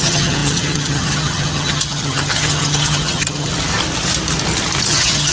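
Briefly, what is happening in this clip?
A person climbing a mango tree.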